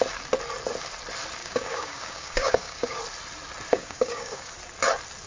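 Pork pieces sizzling steadily as they fry in their own rendered fat in a metal wok. A metal ladle stirs them, clinking and scraping against the pan every half second or so, with the loudest knocks about two and a half seconds in and near the end.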